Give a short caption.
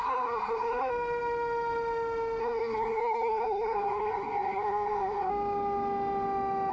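Fire engine's mechanical siren wailing.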